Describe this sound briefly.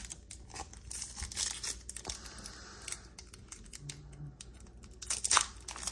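Crinkling and tearing of a foil Pokémon booster pack wrapper being torn open and handled, along with cards being moved about.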